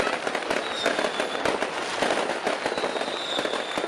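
Fireworks bursting in rapid succession: a dense, continuous crackle of many pops and bangs, with a thin falling whistle twice.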